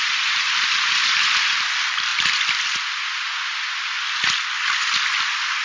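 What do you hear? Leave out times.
Soft ocean waves.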